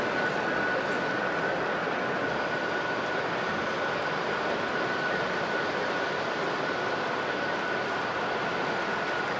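Running noise of an O-gauge model train on the layout, set in a steady background din with a thin, steady high whine throughout.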